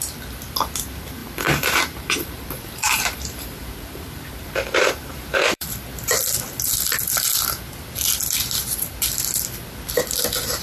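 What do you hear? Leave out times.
Thin sheets of dry roasted seaweed (gim) being handled with chopsticks and torn onto rice from a plastic tray.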